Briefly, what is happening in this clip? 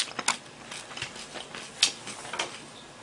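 Eating sounds: a string of small, irregular clicks and taps from chopsticks picking at food in plastic takeout trays and from chewing.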